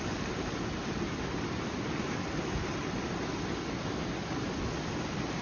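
Waterfall rushing steadily, an even, unbroken wash of water noise.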